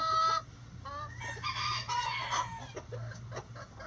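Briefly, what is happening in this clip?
A backyard flock of hens and roosters clucking and calling, with long drawn-out calls that include rooster crowing.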